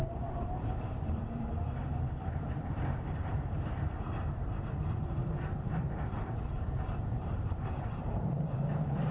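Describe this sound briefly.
Toei 10-300 series electric train running on the rails and gathering speed.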